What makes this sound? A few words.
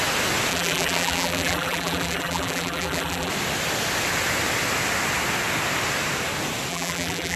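dam water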